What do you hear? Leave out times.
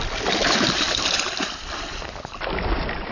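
A hooked pike thrashing and splashing at the surface of shallow water in repeated surges, with water washing over the stones.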